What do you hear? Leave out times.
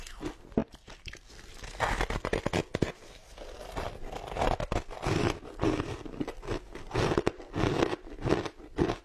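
Close-up crunching as a person bites and chews packed frozen shaved ice dusted with matcha and milk powder.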